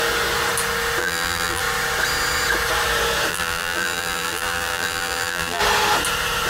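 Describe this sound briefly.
Anycubic i3 Mega 3D printer running a BLTouch automatic bed-levelling routine, faint.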